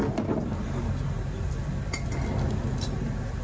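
Metal brake parts clinking as they are handled during a brake pad change: a quick cluster of clinks at the start, then single clinks about one and a half and two and a half seconds in. A steady low hum runs underneath.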